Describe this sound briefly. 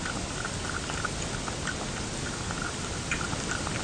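A cat eating right at a trail camera's microphone: faint, irregular chewing and crunching clicks over a steady hiss.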